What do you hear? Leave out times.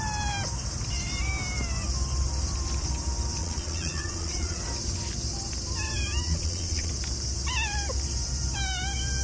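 A steady, high-pitched insect chorus runs throughout.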